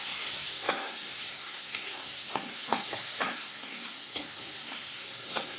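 Onions and chopped tomatoes sizzling in hot mustard oil in a kadhai, with a steady hiss. A metal spatula stirs them, scraping and knocking against the pan about six times at irregular intervals.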